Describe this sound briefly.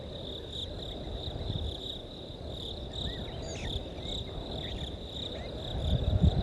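A steady chorus of crickets or other insects, one continuous high trill. Low rumbles come and go.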